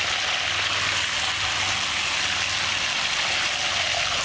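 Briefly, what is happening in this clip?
Whole marinated chickens sizzling steadily in hot ghee in a large black iron kadai, with a couple of light knocks as a metal slotted spoon turns them in the pan.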